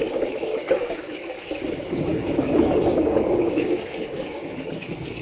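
Liquid rushing through a pipeline, a continuous watery flow that wavers in level.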